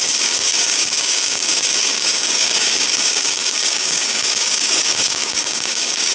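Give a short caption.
Stick (MMA) welding arc of an Elektrolite inverter burning 3 mm UONI 13/55 electrodes at 160 A, a current the welder finds a bit too high: a steady loud crackle and sizzle.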